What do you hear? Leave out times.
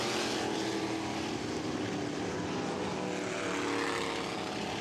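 Dirt-track bomber-class stock car engines racing around the oval.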